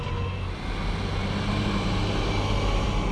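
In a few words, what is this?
tractor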